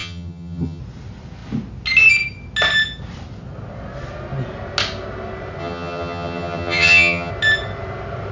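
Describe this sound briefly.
Plastic clicks and knocks as battery leads are plugged into a Traxxas EZ-Peak LiPo charger and its buttons are pressed. The charger answers with two clusters of short high beeps.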